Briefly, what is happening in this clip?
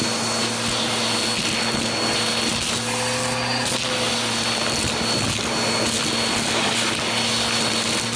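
Vacuum cleaner running with its hose and crevice tool sucking up a pile of dust, lint and small hard debris such as candy and coins from carpet. Steady motor hum and rushing air, with many quick clicks and rattles as the pieces shoot up the hose, and the tone dipping briefly a few times.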